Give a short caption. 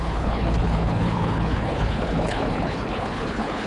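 Small river running steadily over stones, an even rushing of water.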